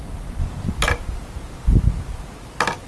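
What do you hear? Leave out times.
Claw hammer driving a nail into a wooden board: several slow, separate blows, sharp metallic clicks mixed with duller thuds.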